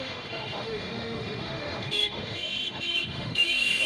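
Vehicle horns honking on a busy night street: three short honks in the second half, over steady traffic noise and background voices.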